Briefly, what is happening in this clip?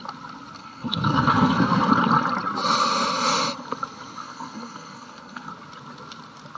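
Scuba diver breathing through a regulator.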